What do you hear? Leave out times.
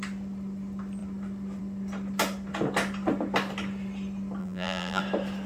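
A steady low hum.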